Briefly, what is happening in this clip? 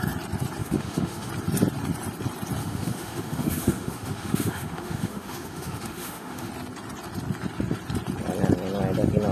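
A white ladle stirring chunks of beef and fresh dill in a nonstick electric pot, giving irregular soft knocks and wet scraping. A voice talks in the background.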